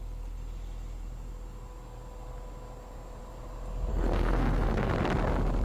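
Bryant Evolution two-stage heat pump's outdoor unit running in cooling mode: the steady hum of its Copeland scroll compressor and condenser fan, with a faint steady whine. About four seconds in, the sound jumps to a much louder rush as the fan's discharge air blows across the microphone.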